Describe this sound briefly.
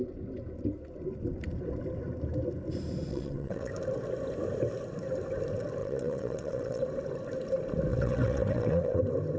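Underwater sound of scuba diving.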